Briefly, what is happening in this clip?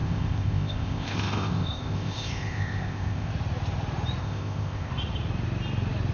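Street traffic heard from a moving motorcycle: a steady low rumble of the bike's engine and the surrounding cars, scooters and a bus, with a few faint short high tones over it.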